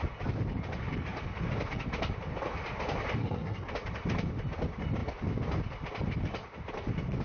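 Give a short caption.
Moving passenger train heard from the open door of a coach: loud rushing noise with the wheels clattering over the rail joints.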